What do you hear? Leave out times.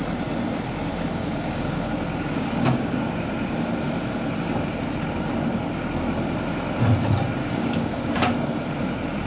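JCB 3DX backhoe loader's diesel engine running steadily.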